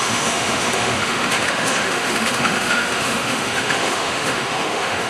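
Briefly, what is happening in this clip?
Trix Express H0 model trains running on the layout's track.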